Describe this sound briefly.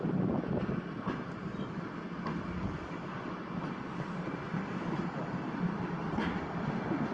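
WM15A rail track motor car towing a flatbed trailer passing slowly: its engine grows louder as it comes near and fades as it goes away.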